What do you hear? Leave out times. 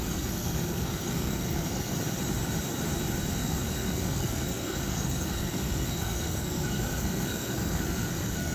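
Helicopter noise.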